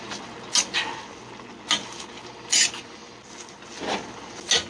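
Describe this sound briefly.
Metal spoon stirring chopped leafy greens in a stainless steel pot: a soft rustle of leaves, broken by about six sharp clinks of the spoon against the pot.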